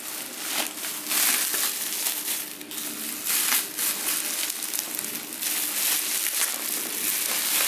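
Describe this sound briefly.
Plastic bubble wrap being handled and pulled off a cardboard box: continuous crinkling and crackling that swells and fades in uneven waves.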